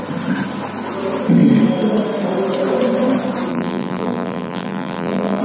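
Red pencil scratching across sketchbook paper in repeated strokes as lines are drawn, with one short, loud thump a little under one and a half seconds in.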